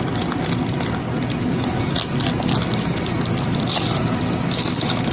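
Foil wrapper of a Pokémon booster pack crinkling and tearing as it is worked open by hand: a dense run of small crackles, with louder tearing stretches about three and a half seconds in and near the end.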